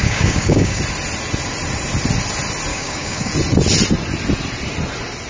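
Flame burning out of the port in a heat-treatment furnace's door: a steady hissing roar with an irregular low rumble. A sharp pop with a brief burst of hiss comes about three and a half seconds in, and the sound is quieter after it.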